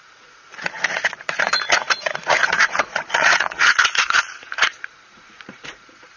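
Small metal tools and drill bits clinking and rattling as they are handled and shifted in a machinist's tool chest tray. A busy run of clatter starts about half a second in and lasts some four seconds, then thins to a few scattered clicks.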